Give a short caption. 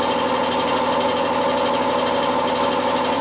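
An old 3-horsepower belt-driven workshop air compressor, electric motor and pump, running noisily and chugging as it pumps up its tank. It struggles to build pressure, which the owner puts down to age and failing motor capacitors.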